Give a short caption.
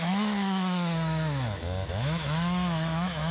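Stihl chainsaw cutting through a sycamore limb. The engine revs up and down several times and is held at full throttle through the cut.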